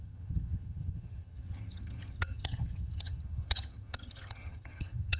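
A metal spoon stirring and mashing avocado in a glass bowl: soft squelching and dull thuds in three bouts, with a few sharp clinks of the spoon against the glass.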